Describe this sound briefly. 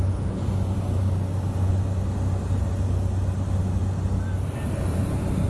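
Light aircraft's piston engine and propeller droning steadily at takeoff and climb power, heard loud from inside the cabin.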